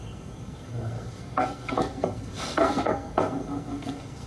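Loose maple chair spindles clicking and knocking against one another and the wooden seat and arm as a spindle is fitted into place during a dry assembly. A quick run of about half a dozen sharp wooden knocks comes in the middle.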